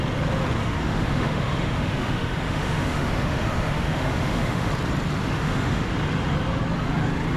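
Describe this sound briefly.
Motorcycle engine running steadily in slow, congested city traffic on a wet road, under a continuous wash of traffic noise.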